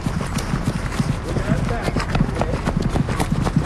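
Quick, irregular running footsteps, several a second, with faint voices in the background.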